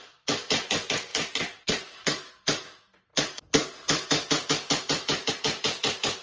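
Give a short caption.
Elite Force Glock 18C Gen 3 green gas blowback airsoft pistol fired in semi-auto: a few spaced shots.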